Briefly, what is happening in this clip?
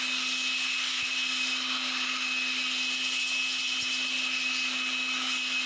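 Handheld electric blower running steadily with a high whine, drying a freshly washed-out screen-printing screen.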